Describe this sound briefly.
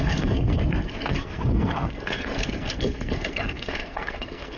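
Hardtail mountain bike riding fast down a rough dirt trail: tyres running over soil and stones, with frequent sharp knocks and rattles from the bike over the bumps.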